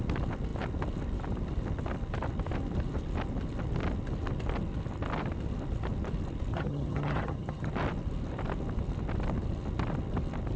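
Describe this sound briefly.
Wind rushing over the microphone of a bicycle-mounted rear camera at about 32–35 km/h, with tyre and road noise: a loud, steady low rumble broken by scattered short knocks.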